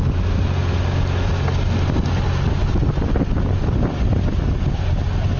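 An engine running steadily with an even low drone, with wind on the microphone.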